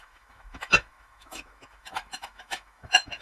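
A spoon scraping and clicking against a glass bowl while stirring and scooping a crumbly mixture of crumbled taosu (walnut shortbread). There is a run of small scrapes and clicks, with two sharp, louder clinks: one about a second in and one about three seconds in.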